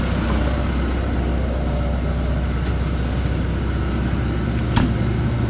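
Volvo L45G wheel loader's diesel engine idling with a steady low hum, with two sharp clicks, one at the start and one about five seconds in.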